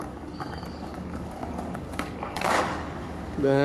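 Skateboard wheels rolling over stone paving tiles with faint clicks at the tile joints, then one short, loud clack of the board about two-thirds of the way through as a flatground trick is tried.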